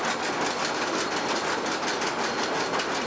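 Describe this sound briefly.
Roller coaster train climbing the lift hill: a steady, rapid, even clacking of the lift chain and the anti-rollback ratchet under the cars.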